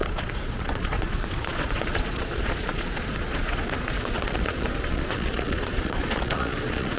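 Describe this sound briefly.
Light rain falling on wet paving, with many separate sharp drop ticks close by.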